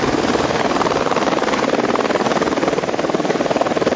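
Air-ambulance helicopter descending to land close by, its rotor blades chopping fast and evenly.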